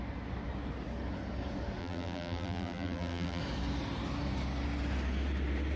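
A steady low engine rumble that slowly grows louder, its deep hum strengthening toward the end.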